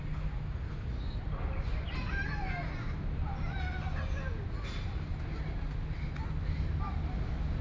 YiJiang Park, Taipei City - Kids game noise
Kids game noise, Sitting in the park, Traffic Sound, Birds sound
Please turn up the volume a little.
Binaural recordings, Zoom 4n+ Soundman OKM II
Taipei City, Taiwan, 17 February 2014